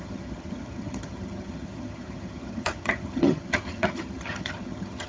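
A cluster of small sharp clicks and one duller knock, starting about two and a half seconds in, from ribbon cables being pressed into the connectors on an Xbox One disc drive's circuit board.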